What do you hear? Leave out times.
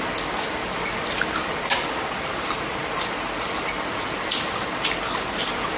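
Close-up chewing and biting of fresh lettuce and grilled pork barbecue: irregular, crisp crunches and mouth clicks, faint over a steady hiss.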